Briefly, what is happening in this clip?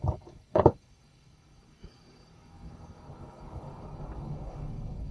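Handling noise from tools being moved about on a workbench.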